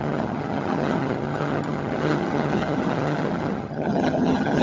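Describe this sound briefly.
Steady road and wind noise inside the cabin of a 2015 Ford Mustang EcoBoost at highway speed.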